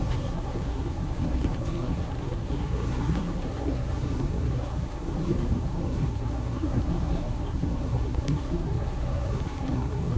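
Boat engine idling, a steady low rumble.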